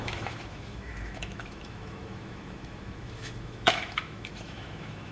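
Chutney ingredients (mint leaves, chillies, ginger, tamarind) being put into a stainless-steel mixer-grinder jar: quiet rustling and light taps, with a sharp clink about three and a half seconds in and a smaller one just after.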